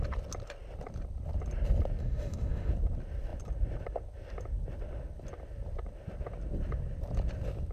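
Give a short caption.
Footsteps through dry grass with gear rustling and knocking, close to a body-worn camera, over a low wind rumble on the microphone.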